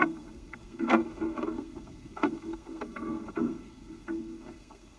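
Water slapping and knocking against the hull of a small boat at rest, in irregular splashes with short ringing knocks about a second apart.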